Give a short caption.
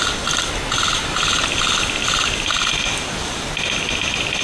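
Calling frogs or insects in the woods.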